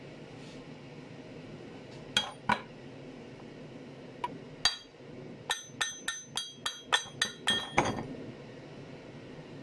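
Sharp metallic clinks, then a quick run of about ten ringing metal-on-metal taps, about four a second, on an old rusty hatchet head.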